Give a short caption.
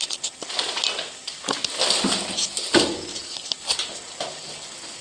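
Footsteps crunching and scraping over rubble and debris.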